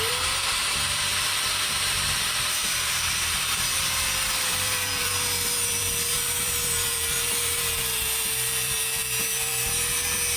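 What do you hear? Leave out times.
Corded DeWalt angle grinder with a cut-off wheel cutting through steel EMT conduit. Its motor whine dips in pitch each time the wheel bites into the tube and recovers as it eases off, over a loud hiss of grinding.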